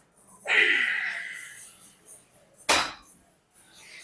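A strained grunt of effort, about a second long and falling in pitch, followed near the end by a single sharp clank of the plates of a gym leg machine's weight stack touching down.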